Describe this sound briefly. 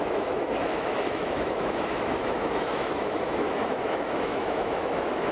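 An R42 subway car running through a tunnel, heard from inside the car: a steady rumble of wheels and running gear.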